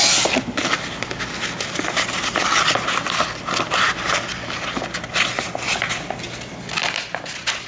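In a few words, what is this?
sandpaper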